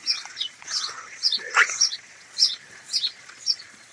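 Sparrows chirping: a run of short, high chirps, about three a second.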